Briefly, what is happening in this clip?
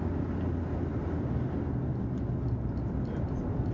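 Bombardier Dash 8 Q400 turboprop rolling out on a wet runway after touchdown, heard from inside the cabin: a loud, steady rumble of the Pratt & Whitney PW150A engine, the propeller and the tyres.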